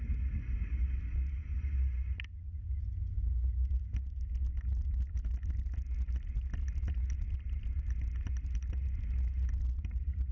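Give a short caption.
Heavy wind buffeting on the microphone of a camera moving fast along a towpath, a constant low rumble with scattered clicks and rattles from the ride.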